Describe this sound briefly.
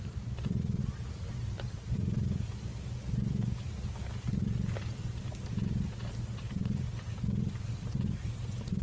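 Ragdoll cat purring close up.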